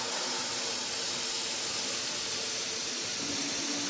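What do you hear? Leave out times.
CNC plasma torch cutting a steel tube.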